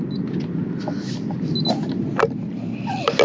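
Shimano Stradic 3000 spinning reel being cranked to retrieve a lure, over a steady low rumble. There is one sharp click about two seconds in, then a quick run of several clicks and taps near the end.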